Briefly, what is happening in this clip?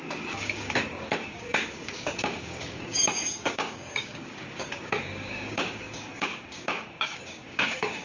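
A butcher's large knife chopping beef on a wooden chopping block.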